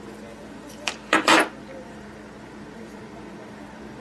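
Three quick, light metallic clinks, about a second in, from small metal fly-tying tools or materials being handled on the bench.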